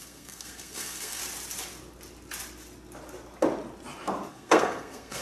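Unboxing noises: a faint rustle of plastic wrap, then a few sharp knocks and scrapes of cardboard packaging being lifted from the box, about three and a half and four and a half seconds in.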